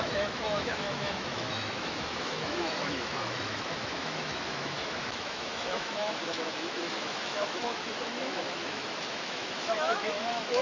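Steady roar of rushing whitewater, even and unbroken, with indistinct voices talking over it that grow louder near the end.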